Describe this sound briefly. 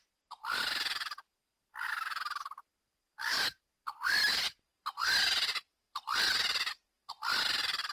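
King vulture calling.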